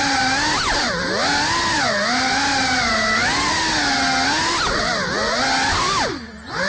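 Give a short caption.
GEPRC Cinelog 35 cinewhoop's brushless motors and ducted propellers buzzing in a high whine that rises and falls in pitch with every throttle change.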